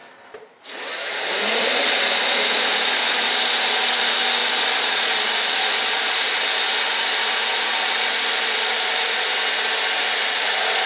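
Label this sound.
power drill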